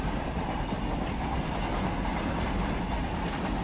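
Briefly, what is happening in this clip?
Covered goods wagons of an Indian Railways BCNA freight rake rolling past close by, their wheels clattering steadily over the rail joints.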